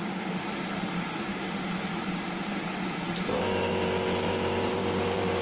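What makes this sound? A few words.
airbrush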